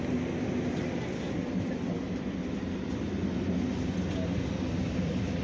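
Steady low rumble and hum of railway equipment, with faint voices of people in the background.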